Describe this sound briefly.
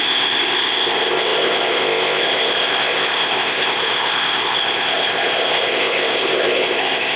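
Delta belt and disc sander running with a steady high whine while a board is pressed onto the moving sanding belt.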